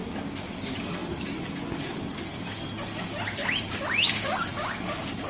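Guinea pigs squeaking: a quick run of short, sharply rising squeaks a little past halfway through.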